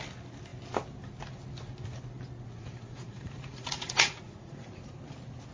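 Steady low hum with a few scattered sharp clicks and knocks. The loudest is a quick cluster of them about four seconds in.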